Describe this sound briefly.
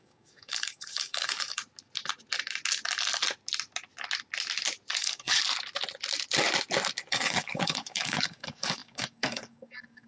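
Wrapping torn and crinkled by hand as a sealed box of football trading cards is opened, in irregular crackling clusters with sharp clicks and knocks as the box and cards are handled.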